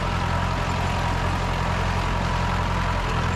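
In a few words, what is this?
engine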